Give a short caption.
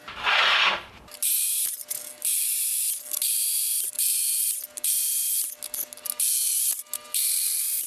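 Portable band saw cutting through steel round bar, its blade rasping in repeated stretches that start and stop abruptly with short gaps between.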